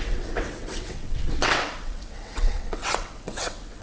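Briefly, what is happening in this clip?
Shrink-wrapped cardboard card boxes being handled and restacked on a table.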